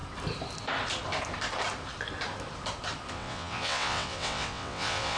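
Wooden spatula scraping and pressing a moist minced-meat filling into a hollowed eggplant half on a plate: irregular soft scrapes and squishes, the firmest about half a second in and again past the middle.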